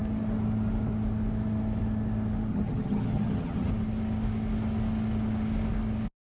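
Small motorboat running at speed: a steady engine hum over rushing water and wind on the microphone, cutting off abruptly near the end.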